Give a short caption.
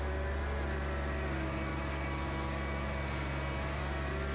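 John Deere 1025R compact tractor's three-cylinder diesel engine running steadily.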